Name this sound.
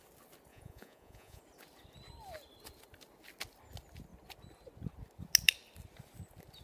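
footsteps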